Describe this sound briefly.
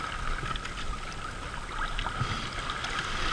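A kayak paddled down a river: steady rush and splash of water around the hull and paddle blades.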